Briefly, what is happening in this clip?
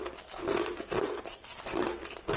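Clear, hard ice being bitten and crunched between the teeth.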